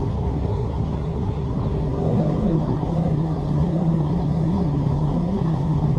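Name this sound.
airplane engine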